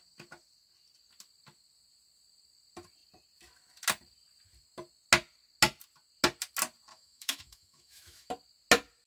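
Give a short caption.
Irregular sharp knocks of a hand tool striking bamboo, sometimes in quick pairs.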